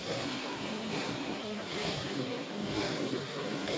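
Racing kart engine running steadily, with a hissing surge about once a second.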